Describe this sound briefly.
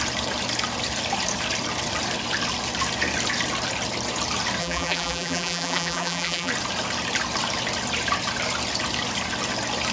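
Aquarium water bubbling and splashing at the surface as air bubbles break through it, a steady trickling churn.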